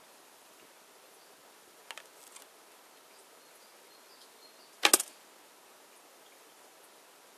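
Bowstring of a traditional recurve bow snapping as an arrow is loosed, one sharp crack a little past four and a half seconds in. Two faint clicks a little over one and a half seconds in come as the next arrow is handled onto the string.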